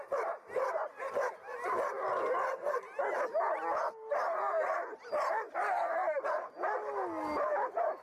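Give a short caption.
A yard of harnessed sled dogs barking, yipping and howling all together in a loud, excited chorus while being hitched up for a run.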